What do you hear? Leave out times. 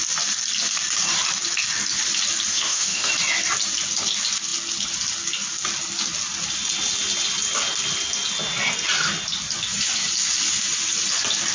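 Dal vadas deep-frying in hot oil: a steady sizzle with crackling, and now and then the scrape of a steel spatula turning them in the pan.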